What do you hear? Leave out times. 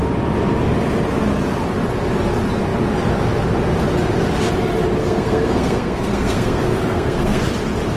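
Cabin sound of a 2011 NABI 416.15 transit bus under way: the Cummins ISL9 inline-six diesel running with its radiator fan on, with the HVAC off and the ZF Ecolife automatic transmission nearly silent. The engine note rises and falls several times with short body rattles mixed in.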